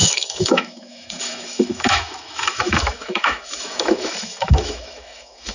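Hands working wiring in a boat, routing a wire and zip-tying it: irregular rustles, clicks and knocks, with one heavy thump about three-quarters of the way through.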